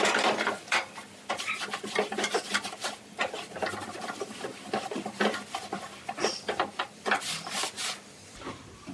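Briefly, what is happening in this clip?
Cloth scrubbing a greasy stainless steel barbecue side shelf in bursts of quick back-and-forth strokes.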